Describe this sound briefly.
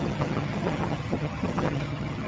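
Wind buffeting the microphone in irregular gusts over the steady engine drone of a rice combine harvester working through the standing crop.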